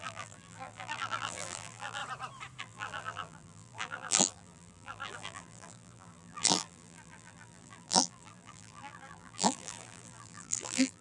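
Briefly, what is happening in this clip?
Water birds calling over and over with honking calls, above a steady low rumble.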